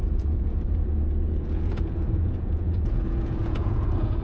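Alfa Romeo 156 1.9 JTD's four-cylinder turbodiesel and road noise heard from inside the cabin while driving: a steady low rumble with a few faint clicks.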